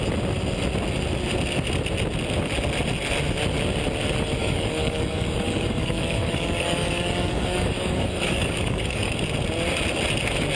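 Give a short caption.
Onboard sound of a vintage open-wheel formula race car's engine under hard acceleration.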